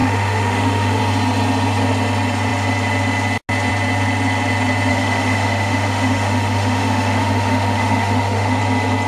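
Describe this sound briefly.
Milling machine running steadily while a 1/8 inch end mill cuts through a metal casting.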